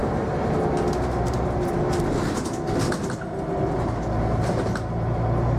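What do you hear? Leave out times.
Scania N94UB Omnidekka double-decker bus under way, heard from the upper deck: its five-cylinder diesel engine drones, its level stepping as it changes gear, with a whine that rises and falls, road noise and body rattles.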